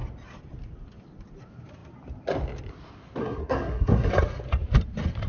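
Handling noise on the drone's GoPro as it is picked up off the roof: scattered knocks, scrapes and rustles, busier and louder from about two seconds in.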